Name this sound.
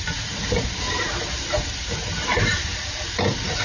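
frying onions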